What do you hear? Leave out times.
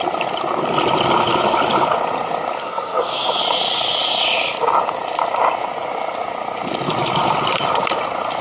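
Scuba diver breathing through a regulator, recorded underwater.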